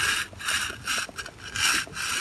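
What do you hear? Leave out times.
Steel hand concrete edger scraping along the edge of a fresh concrete slab, rounding the construction joint, in repeated strokes with short breaks between them.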